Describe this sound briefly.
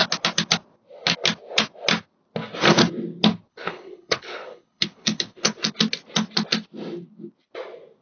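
Small magnetic balls clicking and snapping against each other as they are placed and joined, in quick irregular runs of sharp clicks with brief pauses and softer rustling between them.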